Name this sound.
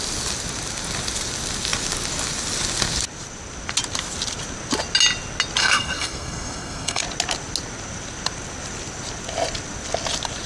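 cooking pot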